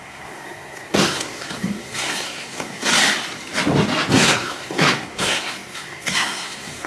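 Hands dredging small whole fish in a wooden bowl of flour: irregular soft rustling and patting strokes, starting about a second in, with a few sharper knocks against the bowl.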